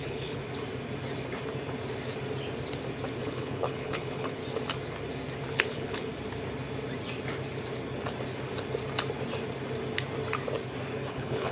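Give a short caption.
Close-miked eating sounds: wet chewing, lip smacks and small clicks as pork curry and rice are eaten by hand, with the squish of fingers mixing rice into the curry. A steady low hum sits underneath.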